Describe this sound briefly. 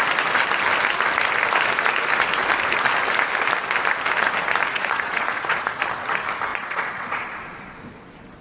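Theatre audience applauding.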